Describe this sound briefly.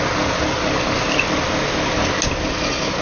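Steady fan-like hum.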